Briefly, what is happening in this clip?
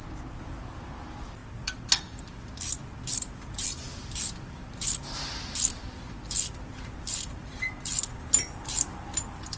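Hand-tool work on a fire pump's bearing housing.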